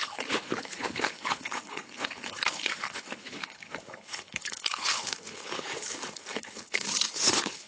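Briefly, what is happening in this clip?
Close-up crunching and chewing of a crispy deep-fried chicken drumstick (BBQ Golden Olive), the battered skin crackling under each bite.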